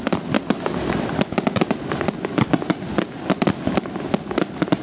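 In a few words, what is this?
fireworks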